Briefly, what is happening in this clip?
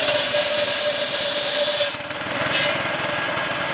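Small stationary engine running steadily, driving a homemade circular-saw table as a wooden plank is pushed through the blade. A steady whine runs under the engine noise.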